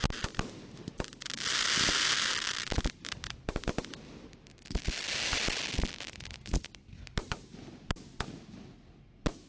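Ground-fired display fireworks going off at close range: a rapid, uneven string of sharp bangs and cracks, with two spells of loud hissing about one and a half seconds in and again about four and a half seconds in. The bangs thin out and die away near the end.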